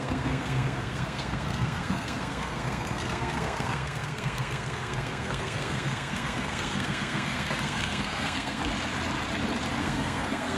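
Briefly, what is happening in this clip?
Model passenger train running on its track: a steady rattle of wheels on rails over a low motor hum.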